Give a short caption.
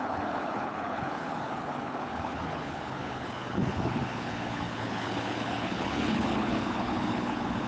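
Cars driving on a town street: steady engine and road noise.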